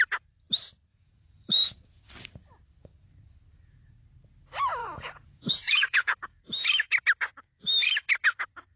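Grey francolin calling: a quick burst of high, falling notes at the start and a few single notes, then three fast runs of notes about a second apart in the second half.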